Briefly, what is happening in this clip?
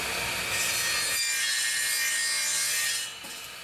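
Radial arm saw motor spinning up with a rising whine.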